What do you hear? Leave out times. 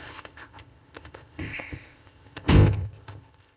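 Clicks and knocks of handling in the truck cab.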